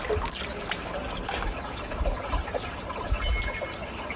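Shallow mountain creek trickling quietly over rocks, with a few faint drips and clicks. A short high tone sounds briefly about three and a half seconds in.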